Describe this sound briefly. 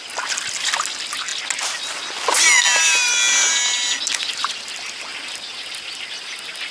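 Frogs and insects calling steadily.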